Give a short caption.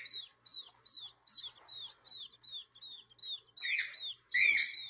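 Baby quail chicks peeping.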